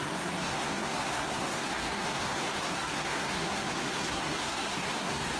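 Shallow rainforest creek running over boulders and small cascades, a steady rushing of water.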